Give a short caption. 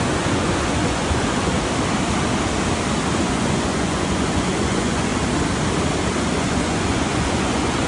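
Whitewater crashing over a rocky falls and rapids: a steady, unbroken rush of water.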